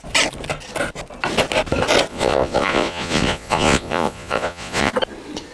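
Wood chisel paring by hand, a series of short, irregular scraping strokes as thin shavings are cut from the wood.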